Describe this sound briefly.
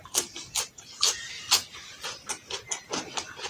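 Close-up chewing of rice and potato curry eaten by hand.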